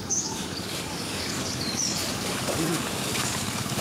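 Outdoor ambience: a steady low background of noise with scattered short, high bird chirps.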